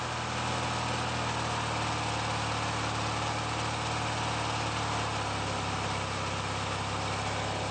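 A 16 HP Briggs & Stratton horizontally opposed twin-cylinder engine in a 1993 MTD Yard Machines lawn tractor, running steadily just after a cold-weather first start. Its note shifts slightly about five seconds in.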